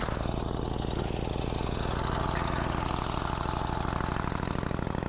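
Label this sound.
motorcycle engine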